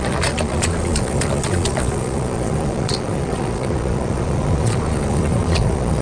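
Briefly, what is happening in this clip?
Hands mixing chili-marinated stingray pieces in a stainless steel bowl.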